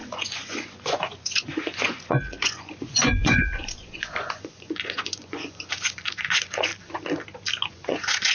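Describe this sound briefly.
Close-miked eating: biting, chewing and crunching with wet mouth smacks.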